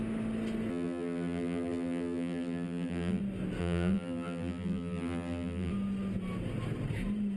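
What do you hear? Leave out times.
Honda Civic Type R EP3's 2.0-litre four-cylinder engine heard from inside the cabin, running hard at high revs. Its pitch climbs slowly and dips briefly several times.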